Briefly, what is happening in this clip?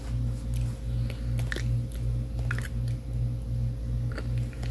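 Low steady hum that pulses evenly, with soft scattered clicks and rustles.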